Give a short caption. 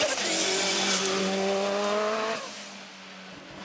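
Lancia Delta Integrale race car's engine at high revs as it passes and pulls away uphill.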